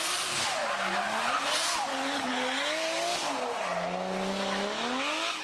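Drift car's engine revving up and down while the car slides sideways through a hairpin, its rear tyres skidding and screeching. The revs climb steeply about four and a half seconds in, then drop.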